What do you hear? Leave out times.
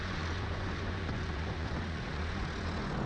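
A go-kart engine running hard at racing speed, heard from on board, with other karts close ahead.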